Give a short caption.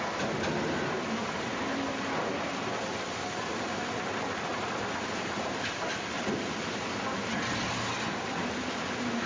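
A gold dredge's bucket line running, with water and gravel pouring off its steel buckets: a loud, steady rush over the machinery.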